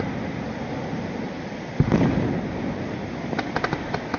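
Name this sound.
fireworks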